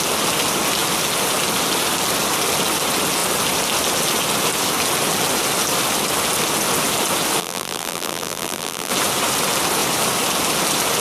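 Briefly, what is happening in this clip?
Steady rain falling: an even hiss of rainfall peppered with many small drop ticks, unchanging throughout.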